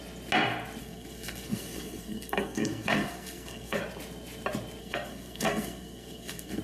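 Paper towel patting and rustling on raw chicken on a ceramic plate: a handful of short, separate dabs and light knocks against the plate, the sharpest about half a second in.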